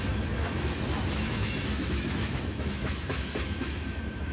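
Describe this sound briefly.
A freight train of tank cars rolling past close by, its steel wheels rumbling and clattering on the rails.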